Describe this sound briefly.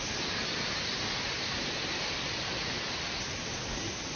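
Waterfall's water rushing, a steady dense hiss that holds at one even level.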